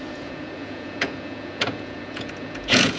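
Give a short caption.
Tools clinking and knocking on metal while a drive shaft is bolted into a pickup's underside.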